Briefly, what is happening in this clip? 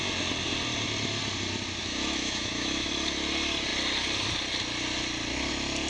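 Honda NX250's single-cylinder four-stroke engine running as the motorcycle is ridden, its pitch rising and falling with the throttle a few times, over a steady rushing hiss of wind and tyres on the dirt.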